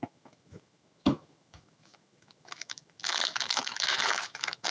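Foil trading-card pack wrapper crinkling and tearing as it is ripped open by hand. Two faint clicks come first, in the first second and a half.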